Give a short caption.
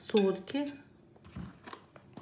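Metal spoon stirring kefir batter in a glass bowl, clinking sharply and irregularly against the glass.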